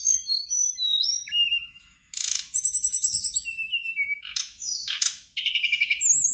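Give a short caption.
Brown-chested jungle flycatcher singing vigorously.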